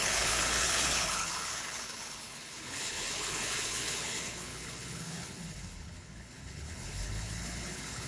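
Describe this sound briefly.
Hyundai iLoad's 2.5-litre four-cylinder turbodiesel running, blipped up from idle several times so the revs rise and fall in repeated swells. The engine is being tested, and the wreckers judge it good.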